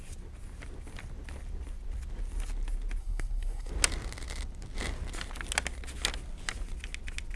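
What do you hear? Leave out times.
Light scratching and small clicks of a small paintbrush on wooden craft pieces, with rustles of the pieces being handled on a kraft-paper-covered table. A low steady hum runs underneath.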